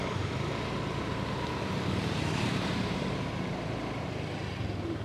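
Road traffic: a bus engine running steadily as the bus pulls away down the road, with a motorbike passing close by.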